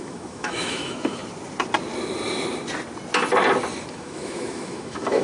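Metal engine-oil dipstick being handled and wiped on a cloth shop rag: soft rubbing with a few light clicks, and a sharper knock near the middle.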